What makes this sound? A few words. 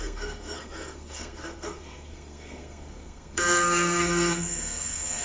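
rotary tool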